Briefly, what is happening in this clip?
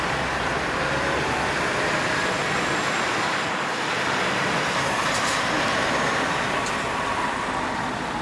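Scania R730's V8 diesel engine running as the tractor unit pulls a long multi-axle low trailer slowly past.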